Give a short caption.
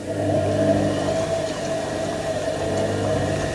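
Panasonic (Vestel-built) front-loading washing machine in its wash phase, full load of linen.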